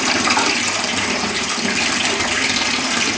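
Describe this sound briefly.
Bathtub tap running steadily, water pouring into a partly filled tub.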